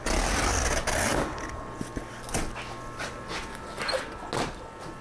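Cardboard packing scraping and rustling as it is dragged out of a shipping box for about the first second and a half, then a few sharp knocks against the box.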